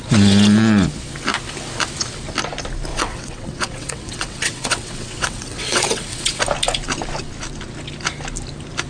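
A person eating spoonfuls of sikhye from a plastic tub: scattered small clicks and chewing sounds. A short, loud voice sound comes about half a second in.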